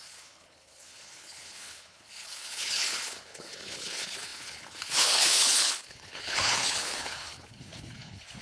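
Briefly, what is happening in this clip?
Ski edges carving and scraping on hard-packed snow through slalom turns.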